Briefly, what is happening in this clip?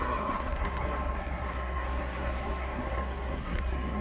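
Compact loader's engine running steadily under working load, heard from inside the cab, with tones that shift in pitch as the hydraulics work the bucket.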